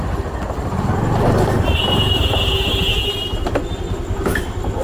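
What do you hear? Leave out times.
Scooter ride noise heard from the handlebar: low engine and road rumble that slowly fades as the scooter slows.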